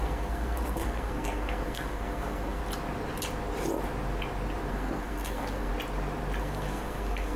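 A person eating rice cake in coconut-milk broth with a spoon: faint clicks of the spoon against the bowl and chewing, with a short sip from the spoon about three and a half seconds in, over a steady low hum.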